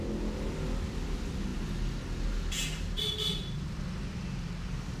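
Steady low rumble of motor traffic, with two short high-pitched sounds about two and a half seconds in.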